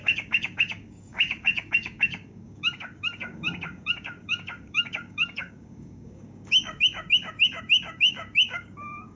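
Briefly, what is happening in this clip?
Cockatiel singing.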